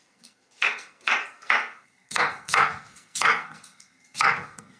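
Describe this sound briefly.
Kitchen knife chopping a cucumber on a wooden cutting board.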